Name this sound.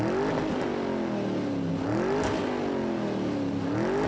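car engine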